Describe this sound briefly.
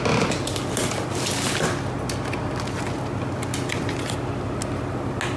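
Packaging being handled: rustling and crinkling of the box's plastic-lined insulation and a plastic meal tray as a hand rummages in a cardboard shipping box and lifts a tray out. There are light taps and clicks throughout.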